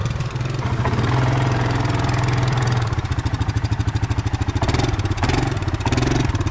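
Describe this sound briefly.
A quad bike (ATV) engine running as it is ridden.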